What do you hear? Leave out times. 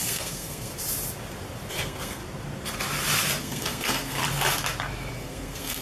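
Hands rubbing and patting paper coffee filters down onto a gel printing plate and peeling them off: paper rustling and crinkling with many irregular clicks and taps, and a few low knocks on the tabletop.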